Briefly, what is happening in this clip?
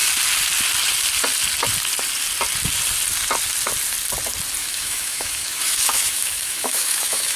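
Tire şiş köfte and chopped tomatoes sizzling loudly in a steel pan over a wood fire.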